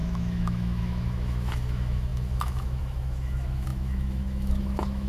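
A motor running steadily with a low, even hum, with a few sharp clicks over it.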